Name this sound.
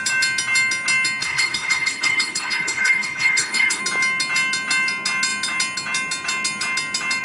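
crossing bell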